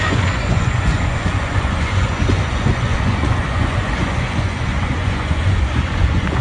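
South West Trains Siemens Desiro electric multiple unit running past over the tracks, a steady low rumble.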